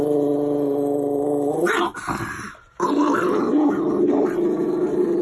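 A small dog growling long and steadily in anger at being bathed. The growl breaks off with a sharper sound about two seconds in, then starts again about a second later.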